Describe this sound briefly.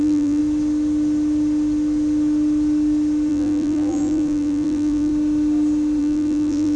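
Steady, even hum of an aerial cableway's drive machinery in the station while the red-and-white Wengen cabin slows and pulls in to dock.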